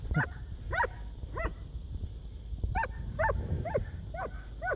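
A dog barking repeatedly in short, high yaps, about two a second, with a pause of about a second midway.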